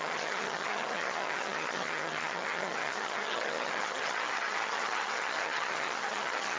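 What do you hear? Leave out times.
Audience applauding steadily, a dense, continuous clapping, with a few voices faintly underneath.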